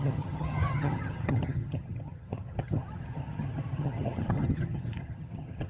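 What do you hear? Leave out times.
Distant aerial fireworks shells bursting in a steady, irregular series of booms and crackles, with low rumble from wind on the microphone.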